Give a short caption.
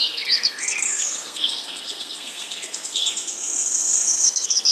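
Jungle babblers calling in overlapping bouts of high, squeaky chattering and quick trills, with short lulls between bursts.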